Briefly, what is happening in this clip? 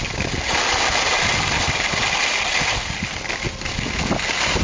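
Skis sliding and scraping over packed snow while the filmer skis, with wind rumbling on the microphone.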